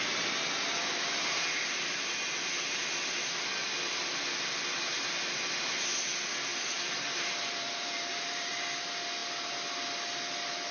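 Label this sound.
shop vacuum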